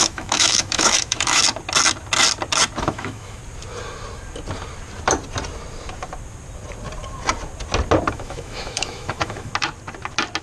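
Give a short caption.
Socket ratchet clicking in quick runs as a bolt is turned.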